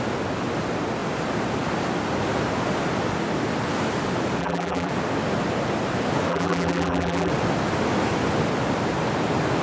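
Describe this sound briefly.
Ocean surf: waves breaking and washing in as a continuous rush of noise that swells slightly now and then.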